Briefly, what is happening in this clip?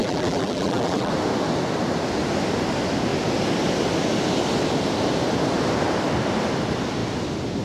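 Surf breaking on a sandy beach in a rough sea: a continuous wash of waves that swells as each one breaks and ebbs between them.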